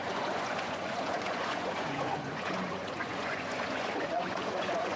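Small waves lapping and splashing at the lakeshore, a steady wash of water noise, with a brief louder sound about four seconds in.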